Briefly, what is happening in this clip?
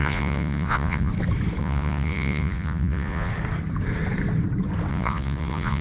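A steady low rumble with scattered light clicks and taps, from hands handling a small trout in a container on a boat deck.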